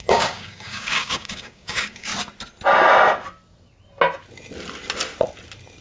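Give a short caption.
Buttered biscuit crumbs stirred in a glass bowl, scraping and crunching.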